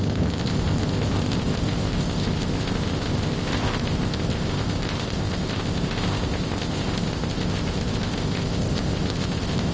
Horní Jiřetín, Czechia - avalanche
sesouvajici se kaminky na hrane lomu
17 October 2018